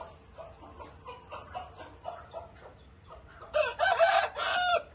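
Rooster clucking in a quick run of short calls, about three a second, then crowing loudly for a little over a second near the end.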